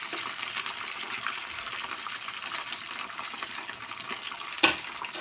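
Peanuts frying in oil in a wok, a faint steady sizzle with small crackles as a metal spatula stirs them. A single knock about four and a half seconds in.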